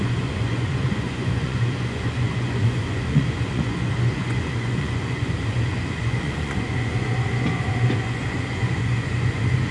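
Passenger train running at speed, heard from aboard: a steady low rumble of wheels on the track with a thin steady whine above it. It cuts off suddenly near the end.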